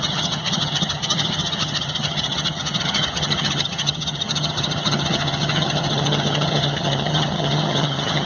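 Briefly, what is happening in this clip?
Twin radial engines of a Beechcraft C-45 Expeditor (Beech 18), Pratt & Whitney R-985 Wasp Juniors, running steadily at low power while the aircraft taxis.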